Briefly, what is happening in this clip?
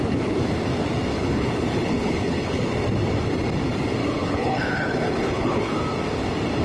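A freight train hauled by an EF65 electric locomotive passing through a station without stopping: a loud, steady rumble of the wagons' wheels on the rails as the train goes by.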